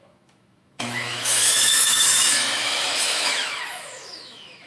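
Compound miter saw started about a second in, its motor whine rising as the blade spins up, then cutting through two wooden scrap strips at once. The trigger is released and the blade winds down with a falling whine.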